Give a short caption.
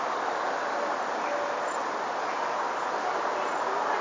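Steady outdoor background noise.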